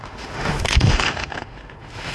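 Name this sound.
gravel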